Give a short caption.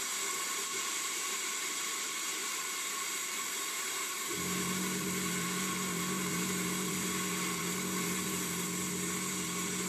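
Plasma cutter at 35 amps cutting 20 mm steel flat bar: a loud, steady hiss of the plasma arc and air jet, cut off briefly a few times.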